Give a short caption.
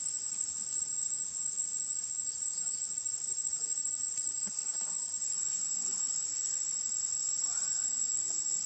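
Steady, high-pitched chorus of insects droning without a break.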